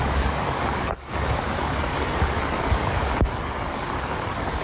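Steady rushing noise of heavy rain and floodwater, broken by two sharp knocks, one about a second in and a louder one past three seconds in.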